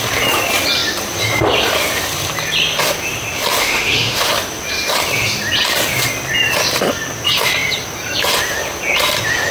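Hands and a small hand tool scratching and scraping in loose soil, digging a hole to plant an onion seedling: short scrapes, about one every half second to a second, with faint bird chirps behind.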